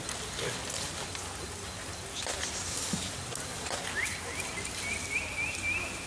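Open arena background of faint distant voices during a cutting run. Two sharp clicks about a second and a half apart stand out in the middle, and a high wavering whistle-like sound runs through the last two seconds.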